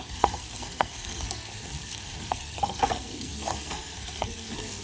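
Wooden spatula stirring whole baby potatoes around a nonstick pan, with irregular scrapes and soft knocks, over a light sizzle of the potatoes frying in oil on low heat.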